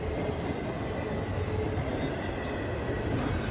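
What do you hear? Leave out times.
Long intermodal freight train's cars rolling past, a steady rumble with wheels clacking over rail joints and a thin wheel squeal at times.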